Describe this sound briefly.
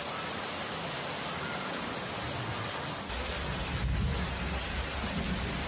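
Heavy rain falling steadily.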